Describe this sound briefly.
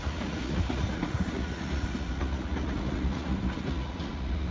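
Renfe Cercanías electric commuter train running along the tracks: a steady low rumble of wheels on rail, with scattered clicks and clatter over the rail joints.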